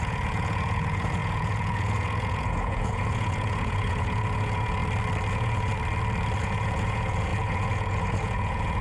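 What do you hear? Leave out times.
Harley-Davidson Road Glide's V-twin engine running steadily on the ride, with wind noise on the microphone.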